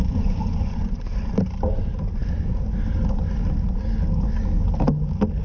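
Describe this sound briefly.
Steady, loud wind buffeting and rumble on a bike-mounted action camera's microphone while riding over rough grass, with a few short rattling knocks from the bike over bumps.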